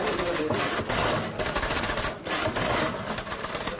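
Electromechanical office adding machines clattering, a dense, irregular run of rapid key clicks and mechanical rattles. It is the machine noise that makes the office impossible to work in.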